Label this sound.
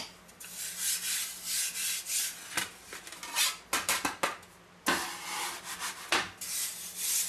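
pizza peel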